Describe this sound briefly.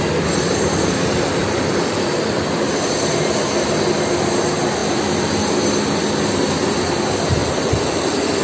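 A steady rushing noise, even throughout.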